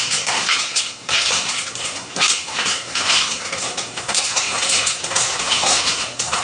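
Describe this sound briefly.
Popcorn popping inside a covered metal pot on a stovetop: a dense, irregular patter of sharp pops and ticks against the lid and walls. A steady low hum runs underneath.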